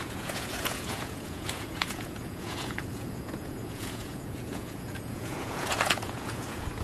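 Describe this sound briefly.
Dry, dead oil palm fronds and frond bases being pulled apart and broken by hand: irregular crackles, snaps and rustling, with a few louder cracks.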